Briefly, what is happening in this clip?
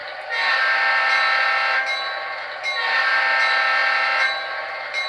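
Model locomotive sound decoder playing a GE Dash 9 diesel idling through tiny speakers.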